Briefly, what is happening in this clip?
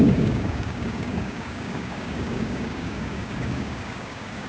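Thunder rumbling over steady rain.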